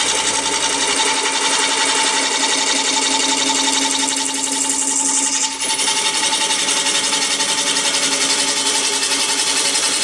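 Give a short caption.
Delta 16/42 wood lathe running while the Ringmaster's cutter cuts a ring from the spinning glued-up wood disc.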